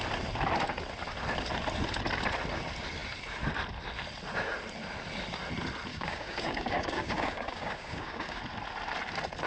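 Mountain bike descending a rough dirt singletrack: tyres running over dirt and stones, with a constant patter of knocks and rattles from the bike over the bumps, and wind buffeting the helmet camera's microphone.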